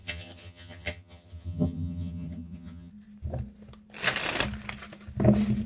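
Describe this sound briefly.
A deck of tarot cards being shuffled by hand: soft card slaps and rustling.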